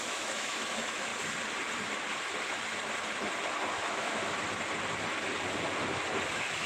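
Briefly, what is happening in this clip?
Steady rushing hiss of car wash equipment running in the hall.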